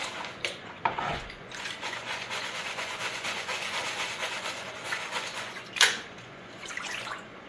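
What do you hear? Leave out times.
Water sloshing and splashing as a plastic gold pan of paydirt is worked in a tub of water. There are stretches of steady swishing, broken by sharp splashes and drips as water and material run off the pan's rim.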